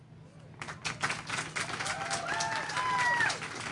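Audience applauding. The clapping starts about a second in and grows louder, with a brief call from someone in the crowd midway.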